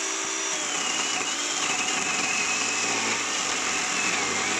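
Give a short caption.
Parkside PKSA 20-Li B2 20 V cordless electric chainsaw cutting through a 10–12 cm log.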